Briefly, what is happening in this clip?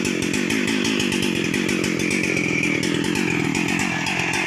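Husqvarna 395XP two-stroke chainsaw running and cutting into a felled rubberwood log at full throttle.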